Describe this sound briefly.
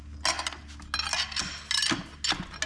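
Steel pry bar and clutch discs and plates of a Caterpillar dozer transmission clinking and scraping as a stuck, heat-destroyed friction disc is pried loose and worked off the clutch pack: a run of sharp metal clinks and knocks over a steady low hum.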